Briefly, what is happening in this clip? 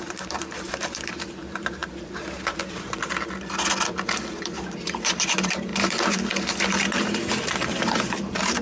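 A plastic-wrapped cardboard parcel being slit with a small blade and torn open by hand: irregular crinkling, ripping and scratching of the plastic wrap and cardboard, with a faint steady hum underneath.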